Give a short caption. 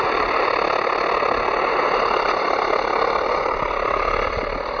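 FUKI FK310 pressure stove burner running with a steady roar under a pot.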